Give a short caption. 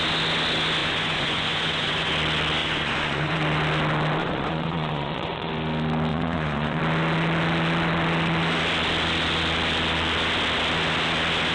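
Radio-controlled model airplane's motor and propeller running in flight, heard close up from on board over a steady rush of air.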